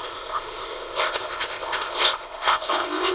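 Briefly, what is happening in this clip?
Muffled, indistinct voices that no words can be made out of.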